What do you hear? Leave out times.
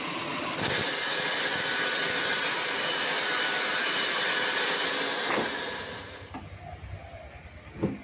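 Band sawmill running, its blade cutting through a teak log with a steady, high-pitched whining hiss, with a few short breaks.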